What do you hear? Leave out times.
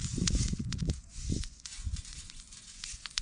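Pork chops frying on a Blackstone flat-top griddle.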